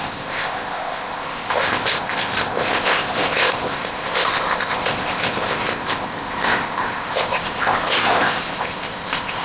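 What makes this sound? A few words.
palm fronds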